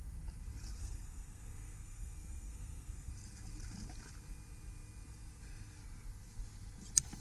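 Steady low rumble with a couple of sharp clicks near the end.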